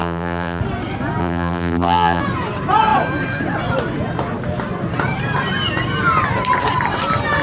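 Voices of spectators and players calling out and chattering across an outdoor ballfield, with a few short sharp clicks near the end.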